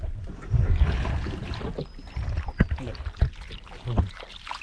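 Cast net being hauled up from the water alongside a small canoe: water splashing and dripping, the net and rope rustling against the hull, with a few sharp knocks on the boat.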